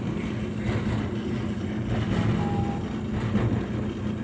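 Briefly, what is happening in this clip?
A steady low mechanical hum.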